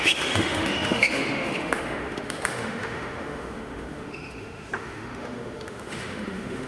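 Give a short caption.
Table tennis rallies: a celluloid-type ball clicking off rubber-covered bats and the table in quick strings of strokes, with short high squeaks and voices around a large hall.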